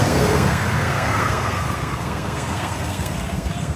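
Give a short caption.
A motor vehicle driving past.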